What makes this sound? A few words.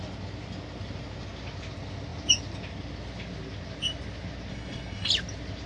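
lovebird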